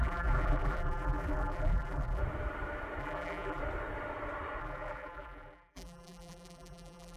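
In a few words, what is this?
jet airliner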